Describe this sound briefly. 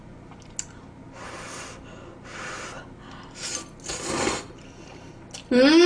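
A person slurping and chewing stir-fried instant noodles: several short slurps with small mouth and chopstick clicks between them.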